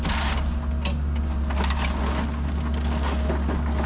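Cat 306 mini excavator's diesel engine running steadily, with repeated crunching and cracking as the bucket breaks through wood and debris.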